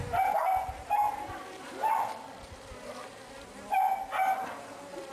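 Swarm of Africanized honey bees buzzing around a cardboard box: a faint steady hum, with individual bees passing close to the microphone in short, louder buzzes several times.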